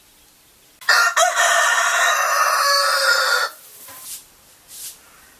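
A rooster crowing once, a loud call lasting about two and a half seconds, starting about a second in. A few soft clucks of hens follow.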